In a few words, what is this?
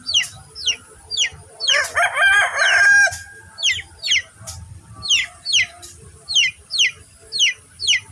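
rooster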